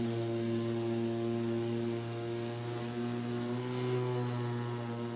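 Petrol lawnmower engine running steadily, its pitch lifting slightly about four seconds in.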